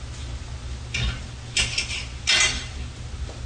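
Two sharp clicks, the first about one and a half seconds in and the second, louder one just under a second later, over a steady low hum.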